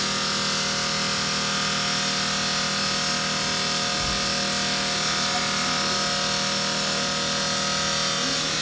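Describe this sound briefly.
A machine motor running steadily.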